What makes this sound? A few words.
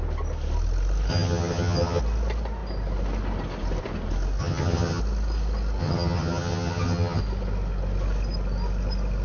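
bulldozer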